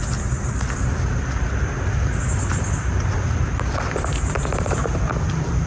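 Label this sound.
insects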